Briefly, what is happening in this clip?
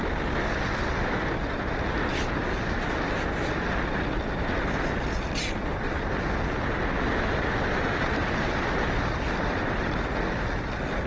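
Steady rush of air and motor noise picked up by a small camera riding on board an EasyStar RC foam model plane in flight, with no clear pitch and a few faint clicks.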